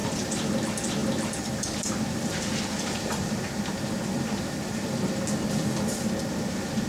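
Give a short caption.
Water boiling hard in a steaming stockpot on a propane burner: a steady hiss with bubbling and sloshing as strips of plant fiber are stirred in it, and scattered faint ticks.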